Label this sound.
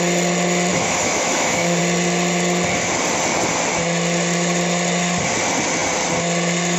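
angle grinder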